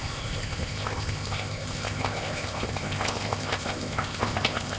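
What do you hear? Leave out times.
A metal ladle stirring a pot of simmering vegetable soup: liquid sloshing and bubbling, with many small clinks of the ladle against the pot, over a steady low hum.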